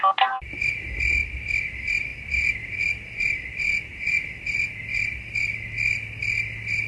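Crickets chirping, a steady high chirp repeating about twice a second over a faint low hum. It cuts in suddenly just under half a second in, right after the tail of a keyboard tune.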